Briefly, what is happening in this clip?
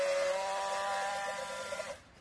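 Clothing baler machinery running in short spells: two brief whirring runs.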